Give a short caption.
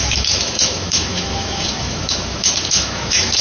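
Mustard seeds and urad dal popping in hot oil.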